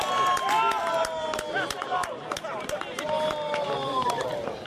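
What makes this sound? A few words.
cheering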